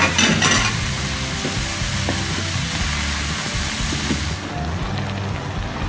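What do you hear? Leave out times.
Crabs and onions sizzling in a steel wok while a metal spatula stirs them.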